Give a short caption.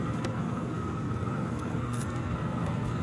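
Steady outdoor background: a low rumble under a steady, thin high-pitched drone, with a few faint ticks.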